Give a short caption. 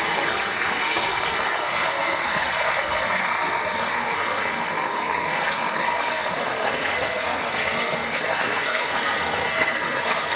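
Paddle wheel aerator with a 1.5 kW electric motor running steadily, its paddle wheels churning and splashing the water. A steady mechanical hum from the drive sits under the rushing splash.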